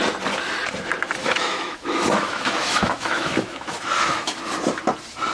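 Scattered knocks, clicks and scrapes of someone moving and handling a camera inside a narrow stone tunnel, with a few sharper knocks standing out over a low rustling.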